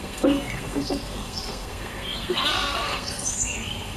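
Lambs bleating in a pen: one short, loud bleat about half a second in, then a few quieter calls.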